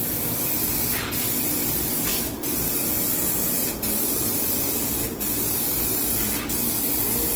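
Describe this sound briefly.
Eastwood 2K AeroSpray aerosol can spraying high-temp ceramic gloss black engine paint.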